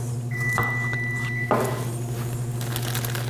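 Small knife tapping on a plastic cutting board as fresh cranberries are cut in half: two sharp taps about a second apart, with faint crinkling of a plastic produce bag. A thin, steady high tone sounds for about a second between the taps, over a steady low hum.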